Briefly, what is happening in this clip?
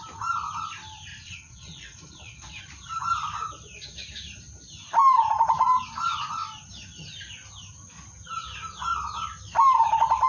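Male zebra doves cooing.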